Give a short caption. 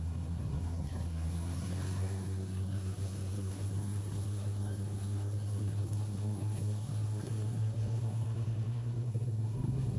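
Motorboat engine running under way, with wind and water noise.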